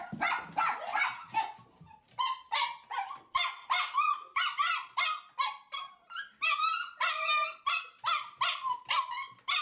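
Miniature schnauzer whining and yelping in excitement at greeting a much-loved familiar person, a rapid run of high, bending cries about two or three a second without a break.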